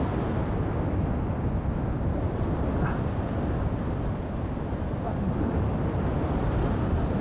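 Ocean swell washing and breaking against a rock ledge, with wind buffeting the microphone.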